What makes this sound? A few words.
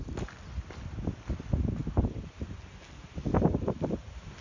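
wind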